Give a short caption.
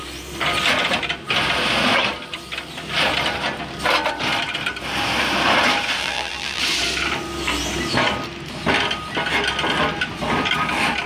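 Doosan DX140W wheeled excavator working an SRW14 railway attachment into track ballast: the engine and hydraulics run under load while the stones crunch and clatter against the blade.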